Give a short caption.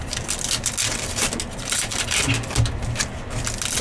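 Trading card packs being torn open and the cards handled: wrappers crinkling and tearing, cards sliding and clicking against each other, in an irregular run of clicks and rustles.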